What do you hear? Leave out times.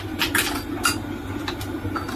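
Irregular sharp clicks and snaps of nickel strips being pried and torn off the lithium-ion cells inside a DeWalt power-tool battery pack with a hand tool.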